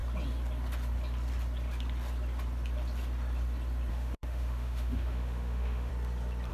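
A steady low hum, loud and unchanging, with a few faint clicks over it; it cuts out for an instant about halfway through.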